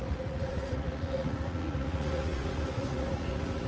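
Street background noise: a low rumble with a steady droning hum running through it, and a single sharp click just before the end.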